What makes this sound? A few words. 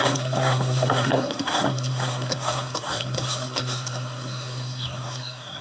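hydraulic filter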